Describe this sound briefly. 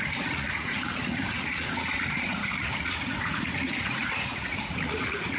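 Commercial wok range in use: water running steadily from the range's tap into a pot, mixed with the steady rush of the gas burner and the crackling sizzle of battered spare ribs deep-frying in oil.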